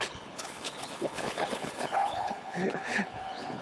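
Several short, sharp animal calls with clicks between them, and a thin steady call held for under two seconds near the end.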